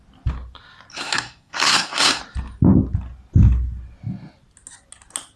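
Handling sounds from a cordless drill and a second drill fitted with a long screwdriver bit: a string of separate clicks, knocks and short scraping bursts, the two loudest a little after one and a half seconds in.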